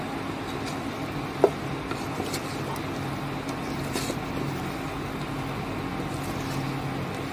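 Vegetables and masala frying in a pressure cooker pot while a wooden spatula stirs them: a steady sizzle over a low hum, with one sharp knock of the spatula on the pot about one and a half seconds in.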